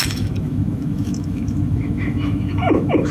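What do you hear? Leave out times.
A cat chewing and gnawing at a small catnip toy.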